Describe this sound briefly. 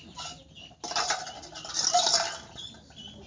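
Birds chirping over and over in short high notes.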